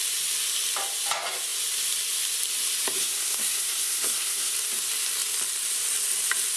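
Diced onions and green pepper sizzling steadily in the hot inner pot of an electric pressure cooker on its sauté setting. A plastic spatula scrapes and taps against the pot now and then as the vegetables are stirred.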